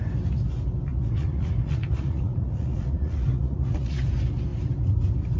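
Low steady hum with a few faint, soft rustles and scrapes, like light handling.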